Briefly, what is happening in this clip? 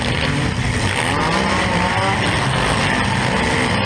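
Compact car's engine revving hard inside its stripped-out cabin, pitch climbing and falling again and again as the car is driven and reversed, with other cars' engines around it.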